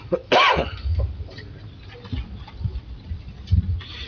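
A person's cough about half a second in, followed by scattered low knocks and rustling in a quiet, reverberant meeting room.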